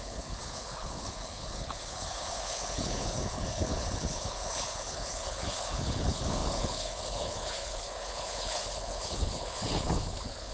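Boeing 757-200 jet engines running steadily at low power as the airliner taxis, a continuous jet hiss and rumble. Gusts of wind buffet the microphone.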